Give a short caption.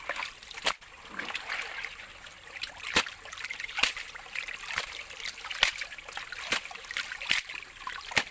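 Water splashing, sloshing and trickling as a gold pan of creek gravel is dipped, shaken and swirled in shallow water, with many small irregular clicks of stones and gravel knocking in the pan.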